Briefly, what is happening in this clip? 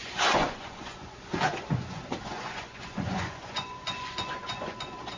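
Wrapping paper and a cardboard gift box being handled: irregular rustles and knocks.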